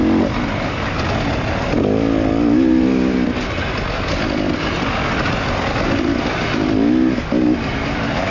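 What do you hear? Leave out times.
Enduro dirt-bike engine heard from on board, revving up and down continuously as the rider accelerates and shifts along a rough trail.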